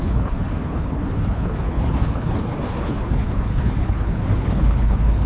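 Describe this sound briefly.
Steady city street ambience: road traffic running along the street, heavy in the low end.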